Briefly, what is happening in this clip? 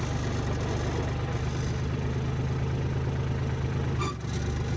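Jinma tractor's diesel engine running steadily.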